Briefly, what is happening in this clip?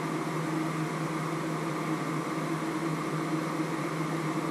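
A steady machine hum with an even hiss, its pitch unchanging.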